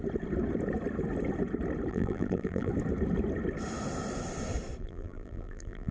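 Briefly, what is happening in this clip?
Scuba diver breathing underwater through a regulator.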